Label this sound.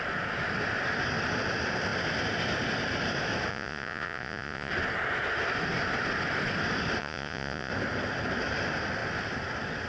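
wind and snow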